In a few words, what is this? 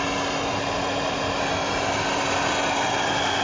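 vacuum cleaner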